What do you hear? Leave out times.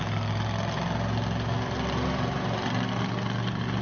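Vendetta monster truck's engine running loud and steady at low revs as the truck creeps across the dirt, its pitch wavering only slightly.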